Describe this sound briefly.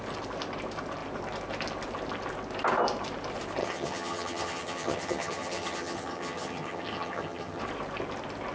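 Cooking in a large stainless steel stockpot of thick cabbage and sauerkraut stew.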